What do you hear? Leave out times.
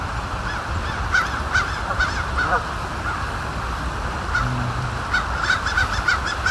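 A flock of Canada geese calling: a continuous chorus of short, overlapping honks, over a steady low rumble.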